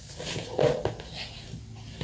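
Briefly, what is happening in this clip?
Wooden spoon stirring thick brownie batter in a plastic mixing bowl: a soft scraping, broken by irregular sharp knocks of the spoon against the bowl.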